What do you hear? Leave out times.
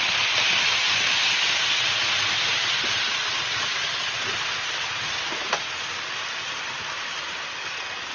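HO-scale model train of Railjet coaches behind a Taurus electric locomotive running on the layout's track: a steady rushing noise of wheels and motor that slowly fades.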